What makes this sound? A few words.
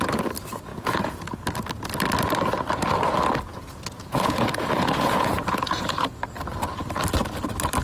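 camp stove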